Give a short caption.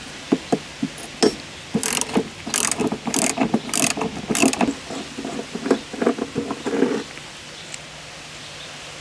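Socket ratchet clicking in quick runs as it works nuts and bolts on mower deck linkage, mixed with sharp metal clinks of spanners, sockets and small parts on a wooden bench.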